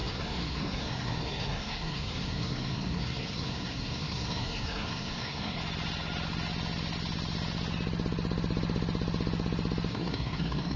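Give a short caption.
Belt-driven bench circular saw ripping sengon wood, its engine running steadily underneath.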